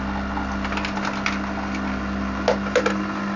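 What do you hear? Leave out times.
Yacht's inboard engine running steadily at idle.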